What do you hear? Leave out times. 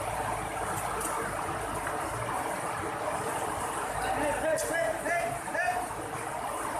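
River water running steadily over rocks in shallow rapids. People's voices break in briefly.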